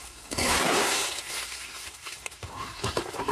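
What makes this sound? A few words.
fish and mud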